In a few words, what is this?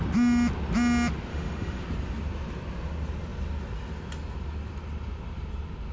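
passenger train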